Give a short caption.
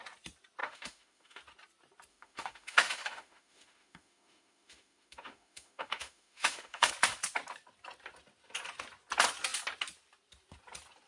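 Split bamboo strips clattering and knocking against each other and the ground as they are picked up, lifted and laid down. The knocks are sharp and irregular, some in quick runs of clacks.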